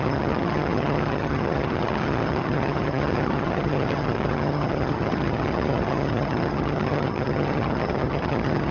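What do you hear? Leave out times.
DJI hexacopter's electric motors and propellers running in flight, heard from the GoPro mounted on it.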